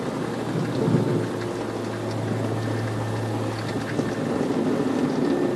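Steady rain falling on a car, heard from inside the cabin, with a low steady hum underneath and a brief swell of rumble about half a second in.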